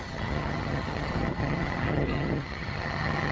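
Vehicle noise: a steady rushing sound with a low rumble that swells between about one and two and a half seconds in.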